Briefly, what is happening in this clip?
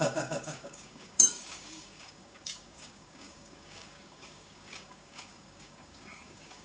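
Metal fork clinking and scraping against a ceramic bowl while noodles are twirled and lifted.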